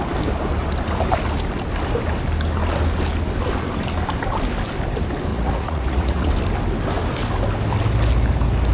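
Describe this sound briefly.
Water splashing and dripping around a small packraft as it is paddled.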